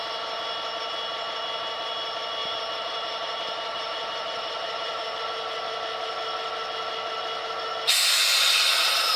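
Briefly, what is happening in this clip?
Class 66 diesel locomotive's two-stroke V12 engine idling, a steady drone with a whine on top.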